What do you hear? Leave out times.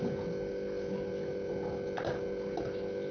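A small knife scraping and clicking against the hard skin of a bottle gourd as it is peeled by hand.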